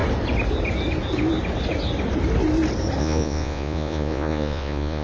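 Domestic pigeons cooing in short, low, warbling phrases, with some higher bird chirps over a steady low rumble.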